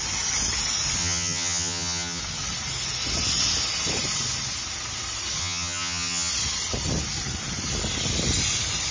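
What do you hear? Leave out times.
ACE 12XW pick-and-carry crane's diesel engine running steadily at close range.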